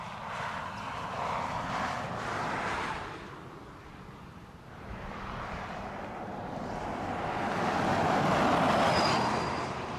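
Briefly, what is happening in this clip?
Vehicles passing by on a wet highway.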